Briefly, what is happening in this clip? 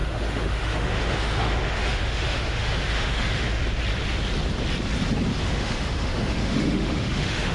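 Wind buffeting the microphone with a steady low rumble, over the rush and splash of choppy lake water.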